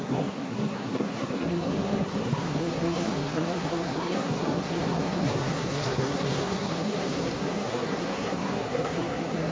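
Steady street noise of traffic: a dense, even hiss with a faint steady hum beneath it.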